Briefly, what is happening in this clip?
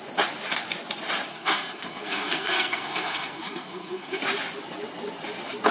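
Machete strikes chopping through a sapling at its base.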